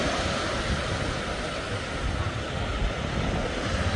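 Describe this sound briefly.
Small waves breaking and washing up a sandy beach, with wind rumbling on the microphone and faint voices in the background.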